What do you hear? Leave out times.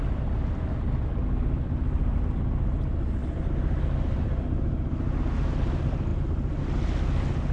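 C&C 30 sailboat's inboard engine running steadily under power in a flat calm, a constant low drone, with water rushing along the hull and wind buffeting the microphone.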